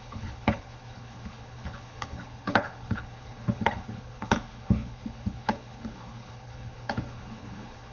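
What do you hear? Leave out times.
A spoon scraping and knocking against a cooking pot of orzo, many short irregular clinks.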